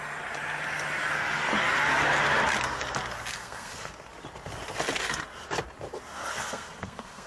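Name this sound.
footsteps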